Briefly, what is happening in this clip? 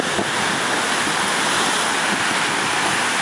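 Heavy ocean surf breaking and washing over black lava rocks: a steady, dense rush of white water that keeps an even loudness throughout.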